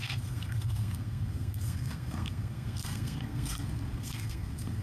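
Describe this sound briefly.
A knife cutting through a raw whole fish, the blade giving short, sharp, irregular cracks as it goes through, over a steady low hum.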